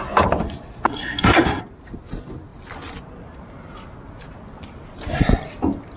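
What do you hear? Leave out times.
Scattered knocks and clunks of a tractor battery and metal fittings being handled under the hood.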